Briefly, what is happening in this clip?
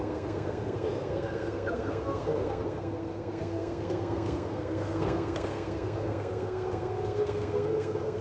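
Indoor store ambience: indistinct voices of shoppers murmuring over a steady low hum, with a few faint clicks.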